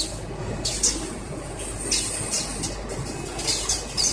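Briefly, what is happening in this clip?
Semi-automatic pet underpad packaging machine running.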